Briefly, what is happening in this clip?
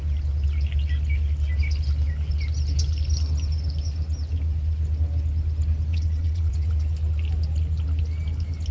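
Outdoor ambience.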